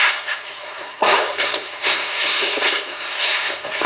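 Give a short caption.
A Coton de Tulear scrambling through a nylon pop-up play tunnel.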